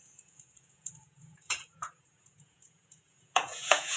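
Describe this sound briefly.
A spatula stirring sugar into dry fried vermicelli in a metal pot, scraping and clattering against the pot in repeated strokes.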